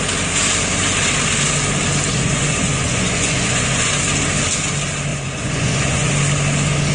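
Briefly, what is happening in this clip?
ODB 650 trailer-mounted leaf vacuum running steadily under load, its engine and fan droning loudly with the rush of air and leaves being sucked up the intake hose.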